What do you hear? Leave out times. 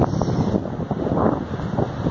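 Wind buffeting a phone's microphone in uneven gusts, over the wash of sea surf breaking on rocks.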